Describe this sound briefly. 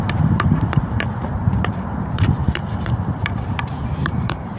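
Field hockey stick striking the ball in sharp clicks.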